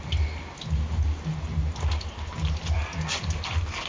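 Water splashing and dripping in a concrete wash basin as a puppy is washed by hand, with a thin stream running from the tap.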